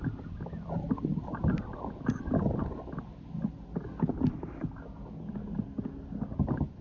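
Hobie PA-14 pedal kayak under way on its MirageDrive: irregular knocks and clunks from the drive and hull, several a second, picked up by a camera mounted on the boat.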